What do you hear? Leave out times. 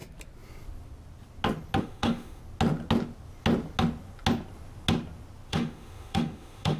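Staple gun driving staples through screen mesh into a wooden hive bottom-board frame.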